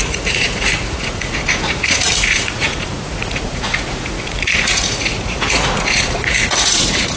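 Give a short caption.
Small kitchen knife scraping the seeds out of slit red chillies over a steel plate: scattered light clicks and scrapes of the blade and seeds against the metal, at irregular intervals.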